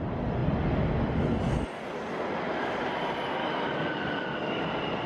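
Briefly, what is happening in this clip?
TTC subway train moving along the station platform: a loud, steady rushing rumble of the cars.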